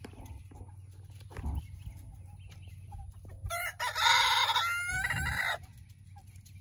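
A rooster crows once, one loud call of about two seconds near the middle, with soft clucking from the hens around it.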